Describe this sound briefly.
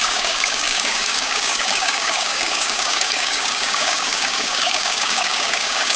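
Steady rushing water like a flowing stream, an even hiss with no breaks or changes.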